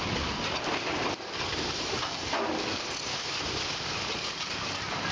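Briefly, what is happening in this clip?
Case excavator tearing apart a wood-framed building: a steady crackling and crunching of splintering timber and falling debris over the excavator's diesel engine.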